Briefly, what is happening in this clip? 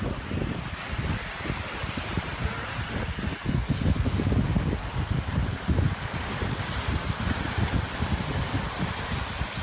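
Wind buffeting the microphone in uneven gusts, over a steady wash of small waves breaking at the shore.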